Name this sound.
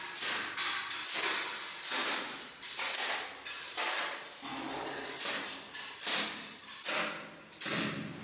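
hoe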